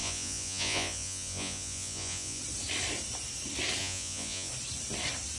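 Fingers stirring and rubbing dry maida flour in a bowl: a few faint, soft swishes over a low steady background hiss.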